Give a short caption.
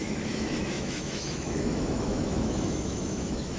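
Outdoor ambience: a steady low rumble with a faint, regular high-pitched pulsing and scattered bird chirps.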